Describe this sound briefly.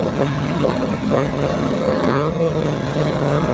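Dirt bike engines running, their pitch rising and falling with the throttle.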